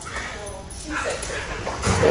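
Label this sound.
dog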